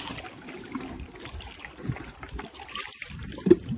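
Shallow water sloshing and trickling around a stand-up jet ski, in small irregular splashes, with one sharp knock near the end.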